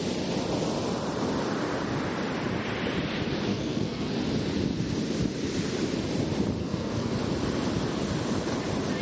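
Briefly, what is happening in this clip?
Heavy ocean surf breaking and washing up the beach in repeated swells, with wind buffeting the microphone.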